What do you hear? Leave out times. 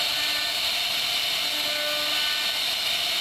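CNC router spindle running at speed, its bit carving a relief into a wooden board: a steady high whine and hiss of cutting.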